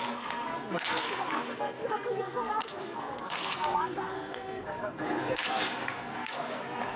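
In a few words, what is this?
whip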